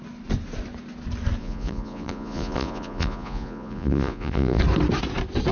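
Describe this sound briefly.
Irregular thunks and scrapes of a cardboard shipping box and a plastic Nerf gun being handled and fitted together.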